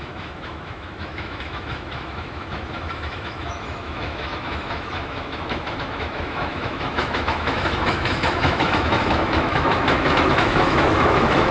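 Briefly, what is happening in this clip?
Steam-hauled passenger train approaching and passing close.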